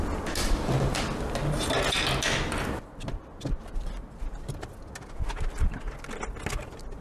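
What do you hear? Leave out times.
Handling noise of small PC cables and connectors.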